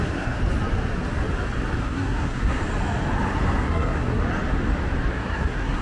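Steady road traffic noise: cars running along a city street.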